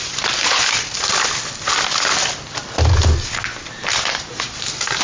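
Paper padded mailer envelope rustling and crinkling as it is handled and emptied, with a dull thud a little past two and a half seconds in as a packaged item is set down on the wooden bench.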